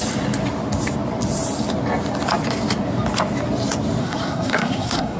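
Paper playing cards being slid and set down on a hard tabletop: a brief swish at the start, then about six light, sharp taps spread through the second half.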